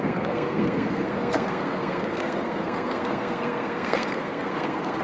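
Small lake waves lapping and sloshing against the shore in a light breeze, with small splashes. A faint steady hum runs underneath and fades out about three and a half seconds in.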